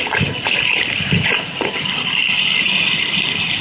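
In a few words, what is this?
dog drinking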